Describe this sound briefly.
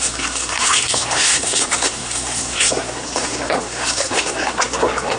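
Close-miked chewing and mouth sounds of someone eating.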